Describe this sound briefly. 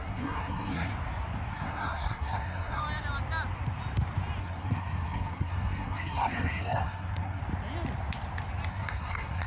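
Soccer match sounds: players' voices calling across the pitch over a steady low rumble, with sharp knocks of the ball being kicked.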